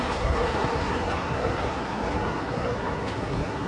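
A vehicle engine idling: a steady running noise with a faint constant hum and a few faint ticks.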